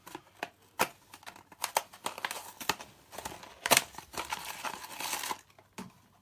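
Cardboard blind box being opened by hand: a few sharp clicks, then the top flap tearing open, and the black plastic bag inside crinkling and crackling as it is pulled out. The loudest snap comes about three and a half seconds in.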